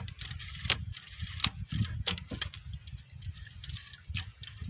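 Irregular small clicks and taps from nylon fishing line being pulled off and handled on a coil, over a steady low rumble.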